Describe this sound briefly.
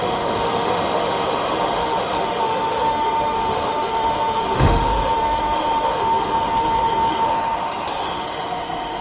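Blowtorch flame burning steadily as it heats a steel tube in a vise: a continuous rush with a thin steady whistle.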